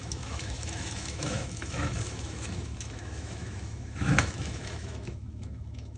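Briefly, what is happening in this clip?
Handling noise from the flexible aluminium dryer duct and the nest being held and moved.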